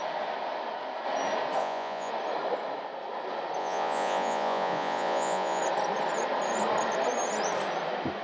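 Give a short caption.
Radio-controlled model construction machines, a crawler dozer and a wheel loader among them, running in a large hall: a steady whirring din with thin, high whines that waver in pitch.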